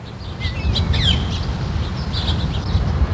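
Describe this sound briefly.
Birds chirping.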